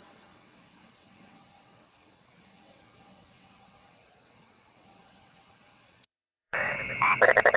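A steady, high-pitched insect buzz, unbroken, which cuts off about five and a half seconds in. After a short gap, a toad gives a loud, rapid pulsed call near the end.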